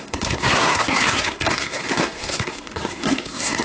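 Crinkling and rustling of a foil-wrapped trading card pack and a cardboard box being handled, in irregular scrapes and crackles that are loudest about half a second in.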